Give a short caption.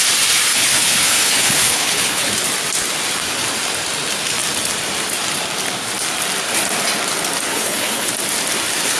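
Steady rain falling, with scattered drop ticks.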